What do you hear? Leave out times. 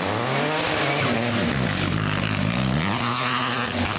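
Rally cars at full attack on a stage, engines revving hard and dropping back again and again as they brake, change gear and accelerate out of bends.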